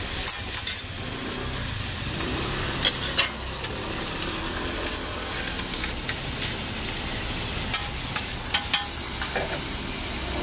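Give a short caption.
Meat, sausages and a fried egg sizzling on a hot flat-top griddle, with a few sharp clicks of metal tongs and spatula against the griddle, over a steady low rumble.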